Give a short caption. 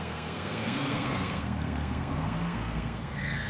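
BMW G 310 R's single-cylinder engine revved hard over and over.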